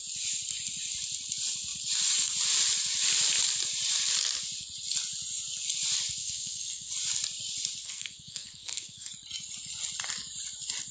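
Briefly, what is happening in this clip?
Dry cut wheat stalks rustling and crackling as they are gathered and tied into sheaves by hand: a steady high hiss with many small crackles.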